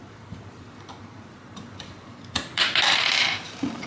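Small plastic LEGO pieces clicking faintly as they are fitted onto a build. About two and a half seconds in comes a loud clatter of about a second as a LEGO crab piece springs off and lands on the table.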